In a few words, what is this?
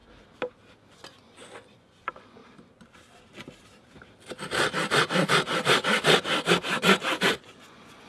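hand saw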